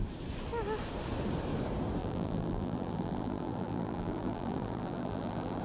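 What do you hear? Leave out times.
Ocean surf breaking and washing up the beach.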